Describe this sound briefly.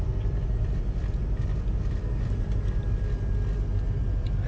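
Steady low rumble of a moving vehicle's engine and tyres on the road, heard from inside the cab while driving along the expressway.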